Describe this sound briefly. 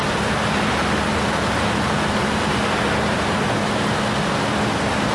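Case 435 Series 3 skid steer's 3.2-litre four-cylinder turbo diesel running steadily as the machine drives and turns, with a constant droning tone under the engine noise.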